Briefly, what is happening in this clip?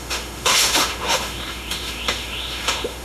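Scattered light taps, clicks and clinks of small hard objects as a corncob pipe and its tamper are handled close to the microphone.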